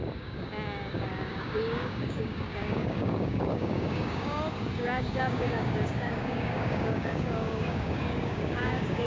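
A steady low rumble that swells about three seconds in and then holds, with short voice-like sounds over it.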